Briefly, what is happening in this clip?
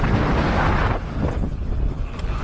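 Wind buffeting a helmet camera's microphone, mixed with mountain bike tyres sliding and skidding over loose sand and gravel on a steep descent.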